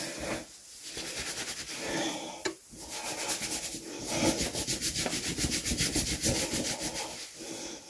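A towel rubbing wet hair: faint, irregular scrubbing strokes with short pauses.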